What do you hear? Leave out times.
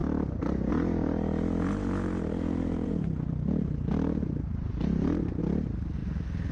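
Kawasaki KX450F's single-cylinder four-stroke engine revving up and falling back under throttle as the motocross bike rides a muddy track, with scraping and clatter from the ride.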